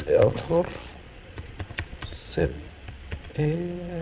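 Typing on a computer keyboard: a run of uneven key clicks. Short bits of a voice come in near the start and again near the end.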